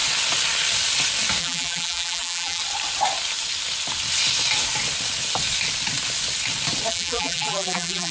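Cubed butternut squash sizzling in hot coconut oil and garlic in a wok, stirred with a wooden spatula that scrapes and taps against the pan. The sizzle swells briefly about four and a half seconds in.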